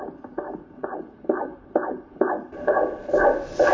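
Fetal heartbeat played through a Toshiba ultrasound scanner's Doppler speaker: rhythmic whooshing pulses at about two beats a second, muffled and without any high tones.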